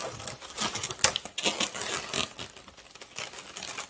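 Latex modelling balloons rubbing and squeaking against one another as a thin balloon is wound and knotted around a bundle of balloon stems, heard as irregular short rubs and clicks.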